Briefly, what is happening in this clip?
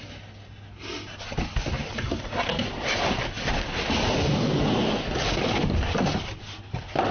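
Cardboard boxes being handled on a table: several sharp knocks and thumps, with stretches of cardboard rustling and scraping as the inner box is slid out of the shipping carton.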